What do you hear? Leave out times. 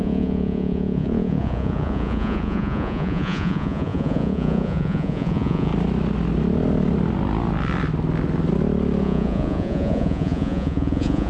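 Dirt bike engine running as the bike rides a rough trail, rising and falling in pitch with the throttle, with scattered knocks and rattles from the bike over the ground.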